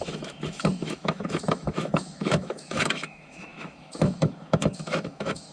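Hand tools clicking and clattering against metal as a hose clamp is worked loose under the hood: a run of irregular sharp clicks and light metallic rattles, the loudest snap about four seconds in.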